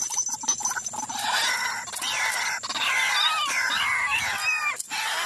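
White-breasted waterhen calls, a harsh chattering run of rising and falling notes that starts about one and a half seconds in, with a few sharp knocks from the wire cage trap being handled.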